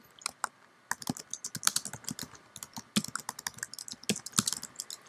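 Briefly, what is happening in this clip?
Typing on a computer keyboard: a quick, uneven run of key clicks.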